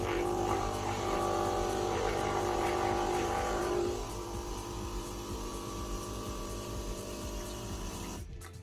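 Philips EP2200 espresso machine running, its water pump humming steadily as it pushes water through the spout into a glass. It is louder for the first half, drops to a quieter hum about four and a half seconds in, and stops near the end. The machine now runs through its cycle instead of halting on the red-triangle drive fault.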